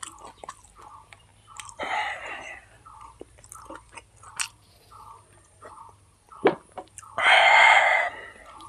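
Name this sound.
chewing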